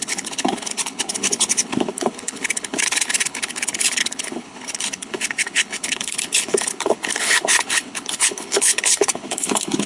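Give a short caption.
A steel V-notched trowel scraping and combing thinset mortar onto a backsplash wall: a dense, continuous rasping with many quick clicks of the blade.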